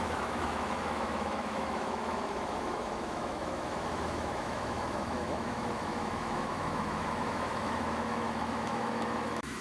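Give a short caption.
Diesel multiple unit's engines running steadily as the train draws along the platform, a loud drone under a hiss.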